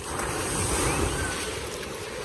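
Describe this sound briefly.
Small waves breaking and washing up a shingle beach.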